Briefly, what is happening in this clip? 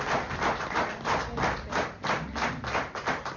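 Audience applauding: many people clapping at once, starting suddenly.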